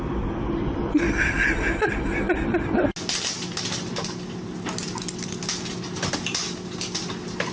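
A small dog yips sharply about five times in quick succession. Then comes a run of light knocks and rattles as a small dog pushes over a wooden baby gate.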